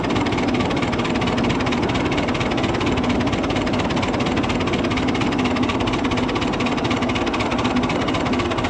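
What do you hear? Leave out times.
Live-steam miniature locomotive and its train running steadily along the track, a continuous mechanical running noise of the engine and wheels on the rails.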